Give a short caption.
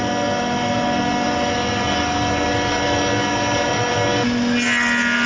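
Woodworking machinery running.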